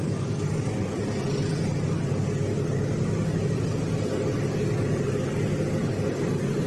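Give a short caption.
Diesel-hauled passenger train pulling out of a station.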